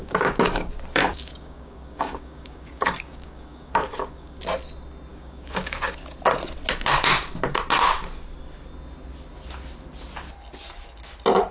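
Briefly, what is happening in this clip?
Dish-handling clatter: plastic food containers and a drinking glass knocked and set down on a countertop, and ice balls clinking into the glass.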